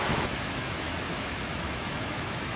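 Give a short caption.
Steady rushing of a rain-swollen river in flood.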